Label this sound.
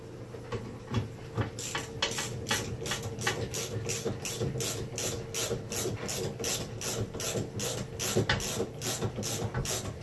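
ratchet wrench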